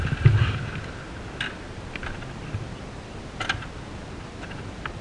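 Dull thumps and knocks about half a second and half a second in, then scattered light clicks, as a Bajaj Pulsar motorcycle lies tipped over on its side in mud and the rider handles it.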